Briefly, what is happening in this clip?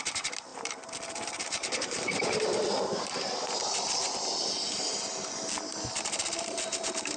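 Ratchet wrench clicking in rapid runs, several times over, while the exhaust is being unbolted from the motorcycle.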